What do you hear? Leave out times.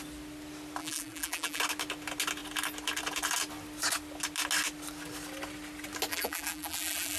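MDF knobs with M8 threaded inserts being handled and screwed onto the featherboard's bolts: irregular light clicks and rattles of wood and metal parts.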